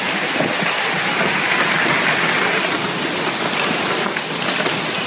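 Torrential wind-driven rain pouring down in a dense, steady hiss.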